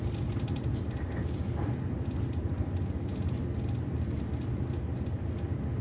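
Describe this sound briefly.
Steady rumble of a Railjet passenger coach running at speed, heard from inside the carriage, with scattered light clicks and rattles.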